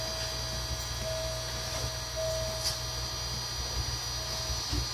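A standing electric train's onboard electrical equipment humming steadily, heard from inside the car, with a steady high whine over it and a mid-pitched tone that keeps cutting in and out.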